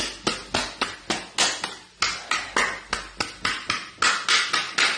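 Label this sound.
phone holder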